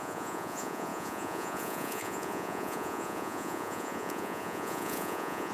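Steady outdoor background rumble with faint, thin, high-pitched calls of small birds repeating many times over, and one small click near the middle.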